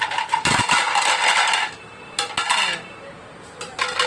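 Melamine dinner plates being set down one after another on a tiled floor, clattering against the tile and each other. A busy clatter comes about a second in, and shorter clicks follow twice later.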